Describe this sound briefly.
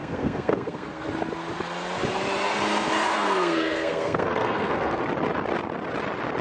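Hyundai Genesis Coupe with an aftermarket exhaust pulling away past the microphone.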